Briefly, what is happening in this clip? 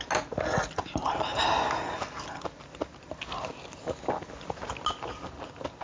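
Close-miked eating sounds: a person chewing and biting food.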